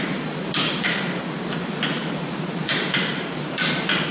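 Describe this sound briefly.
Socket wrench clicking as cylinder head bolts are drawn down by hand.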